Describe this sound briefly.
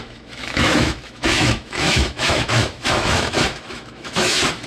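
Clear protective plastic film being peeled off a camper door's window.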